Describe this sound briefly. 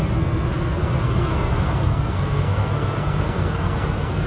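Vintage Ferguson tractor engines running steadily, first a Massey Ferguson 35 working under load while pulling a plough.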